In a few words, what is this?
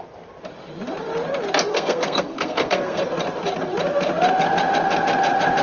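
sewing machine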